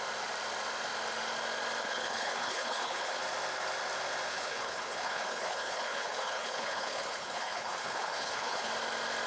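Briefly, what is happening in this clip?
BMW F800GS motorcycle's parallel-twin engine running under way on a gravel road, with steady wind and tyre noise.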